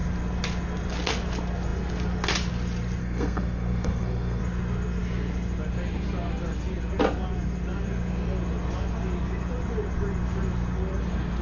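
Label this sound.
card box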